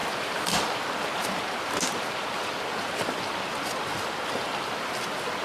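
Dead wooden poles knocking against each other as one is stood upright into a log shelter wall: three sharp knocks, the loudest about half a second in.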